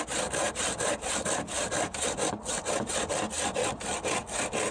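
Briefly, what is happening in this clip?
Stanley handsaw cutting pine picket boards, rapid back-and-forth strokes rasping through the wood as the pointed V ends are cut.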